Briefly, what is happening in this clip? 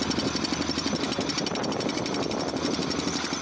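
Pneumatic down-the-hole hammer of a tracked pile-driving rig boring into the ground: rapid, steady hammering that goes on without a break.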